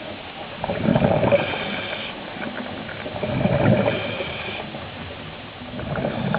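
Scuba diver breathing through a regulator underwater, heard through the camera housing: three breaths, each a hiss followed by a rumble of exhaled bubbles, about two and a half seconds apart.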